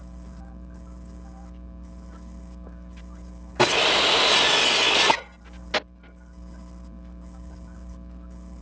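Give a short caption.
Table saw cutting miters in wooden picture-frame molding on a miter sled.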